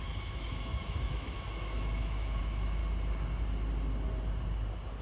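Railway station ambience: a steady low rumble with a faint hiss above it and a few faint steady tones, no single event standing out.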